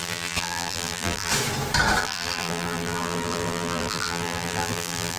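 A metal ladle scraping and clanking against a wok as shredded cabbage is stir-fried, with a soft sizzle underneath. There are a few sharp clanks in the first half and two close together about four seconds in. This is the first frying of the cabbage, which cooks off its water.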